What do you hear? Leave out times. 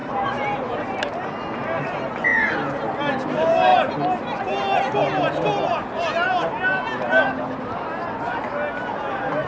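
Overlapping voices of players on a touch football field calling out and chattering to one another, with a few louder shouts.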